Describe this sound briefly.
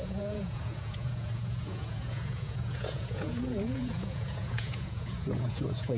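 Steady, high-pitched chorus of insects, with faint distant voices now and then.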